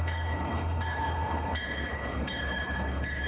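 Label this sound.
diesel locomotive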